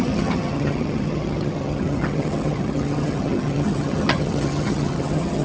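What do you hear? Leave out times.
JCB backhoe loader's diesel engine running steadily as the machine works.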